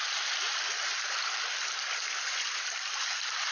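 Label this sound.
rushing noise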